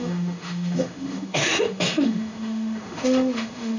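Nylon-string classical guitar playing slow, single held notes of a D major scale, the pitch stepping upward note by note. A loud cough cuts in about one and a half seconds in.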